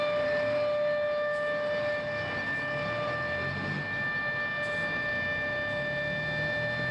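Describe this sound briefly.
Fire station siren sounding a long ceremonial blast.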